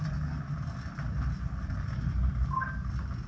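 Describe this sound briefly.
A metal solar garden spinner turning on its shaft bearing, giving a low, uneven mechanical rumble.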